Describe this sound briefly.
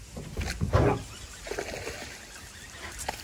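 Water splashing as a small largemouth bass is reeled to the boat and swung aboard.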